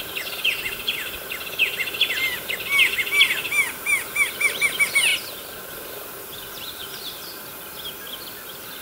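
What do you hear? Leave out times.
Rufous-winged antshrike singing.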